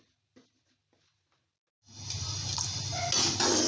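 Silent at first; about halfway through, a steady hiss with a low hum begins. About a second later a metal slotted spoon knocks against the aluminium pot and stirs rice through boiling water, with a rough scraping, sloshing clatter.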